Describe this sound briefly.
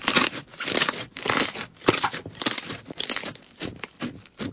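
Pink slime worked by hand.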